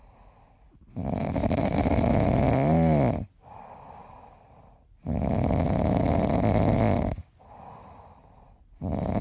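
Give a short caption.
Sleeping cat snoring.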